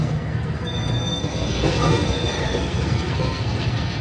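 A steady low mechanical hum, like a running engine, with a faint high steady tone from about a second in to about three seconds in and some indistinct voices.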